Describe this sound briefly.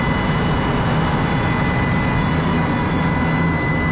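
Ship's cargo crane's electric motor and hydraulic pump running at full speed, a loud steady hum with a thin high whine on top. The crane starting and running shows that the newly fitted emergency stop relay works.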